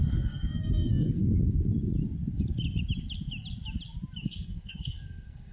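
Wind buffeting the microphone in a low rumble that eases off through the clip. Birds call faintly over it, with a quick run of short, high chirps from about three to five seconds in.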